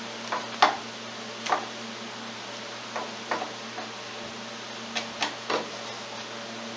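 About ten short, sharp clicks and taps at irregular intervals, the loudest about half a second in, from parts being handled and fitted by hand at an ATV's front hub and knuckle, over a steady low hum.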